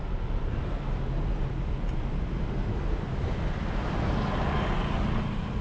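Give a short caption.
Busy street traffic heard from a moving vehicle: a steady rumble of engines and tyres, with short vehicle horn beeps now and then.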